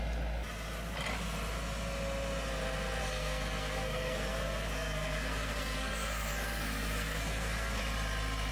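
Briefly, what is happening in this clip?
Mini excavator's diesel engine running steadily while it digs.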